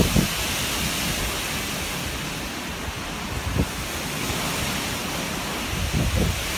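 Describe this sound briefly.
Strong wind rushing through forest trees.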